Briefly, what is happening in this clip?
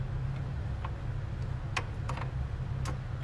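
Scattered light clicks and clinks of tools and parts while a car's engine bay is worked on, over a steady low hum.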